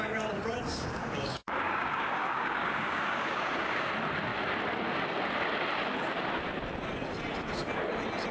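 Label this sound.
jet aircraft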